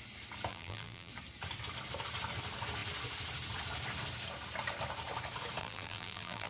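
Kitchen tap running into a plastic bowl of rice in a stainless steel sink, while a hand swishes the grains through the water to rinse them, with faint scattered clicks. The sound cuts off abruptly near the end.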